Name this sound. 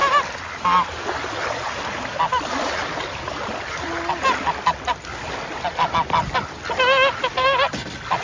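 goose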